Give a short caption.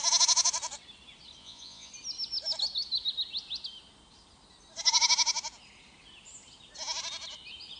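A goat bleats four short times.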